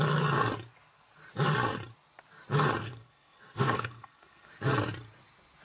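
White lion giving a series of deep grunting roars, six in a row about a second apart.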